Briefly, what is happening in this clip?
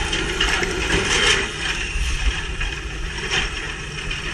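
Automated side-loader garbage truck collecting curbside carts.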